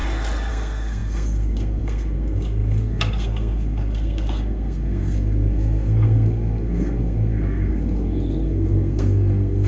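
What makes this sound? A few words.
cooking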